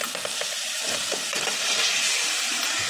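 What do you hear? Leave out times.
Fried chicken pieces going into spiced masala sizzling in a karai.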